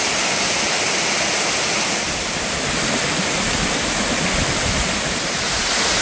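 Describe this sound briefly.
Hyakuhiro Falls pouring into its plunge pool.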